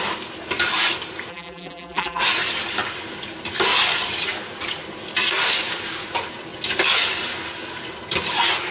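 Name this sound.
stirring pot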